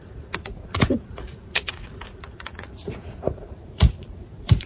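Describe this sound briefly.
Almond shells being cracked open on a limestone rock.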